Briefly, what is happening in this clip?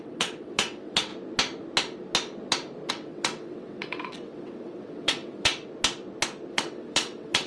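Hand hammer striking a red-hot flat steel bar on an anvil.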